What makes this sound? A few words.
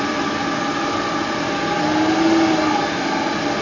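electric motor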